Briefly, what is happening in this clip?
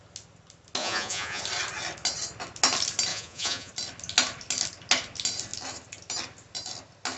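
Peanuts frying in hot oil in a kadhai, crackling and popping unevenly as they are stirred with a metal spoon.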